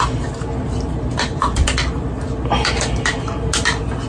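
A spoon tapping and scraping against a measuring cup as sauce is spooned out of it into a pot: a run of light, irregular clicks.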